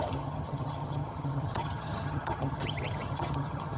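A basketball bouncing on a hard court: five thumps at uneven spacing, as in dribbling.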